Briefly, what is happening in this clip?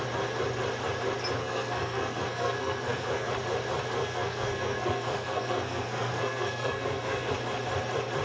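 Boring head turning in a machine spindle, cutting out a worn hole in a steel plate on its first pass: the machine runs steadily with a constant hum under the cutting noise.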